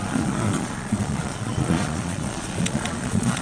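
A show-jumping horse cantering on the sand footing of an indoor arena, its hoofbeats coming as soft, repeated low thuds.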